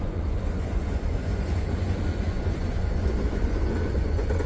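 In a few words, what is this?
diesel locomotive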